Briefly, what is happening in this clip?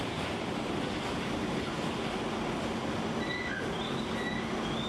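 R46 subway car running along the track, heard from inside the car: a steady rolling rumble of steel wheels on rail under a low hum.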